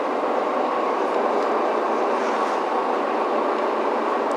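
Steady engine and running noise of a Mercedes-Benz Citaro C2 G articulated city bus, heard from inside the passenger cabin, with a couple of faint ticks near the end.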